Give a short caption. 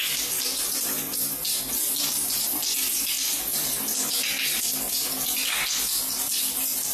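Waterfall shower spray falling steadily onto a cupped hand, a continuous hiss of water broken by irregular splashes and spatters.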